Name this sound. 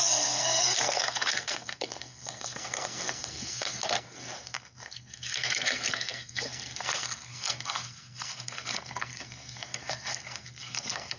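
RC car motor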